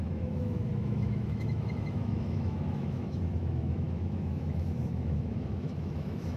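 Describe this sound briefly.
Volvo B9TL double-decker bus's diesel engine running steadily, heard from inside the bus.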